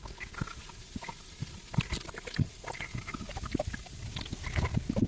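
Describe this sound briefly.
Shallow sea water lapping and slapping right at the microphone.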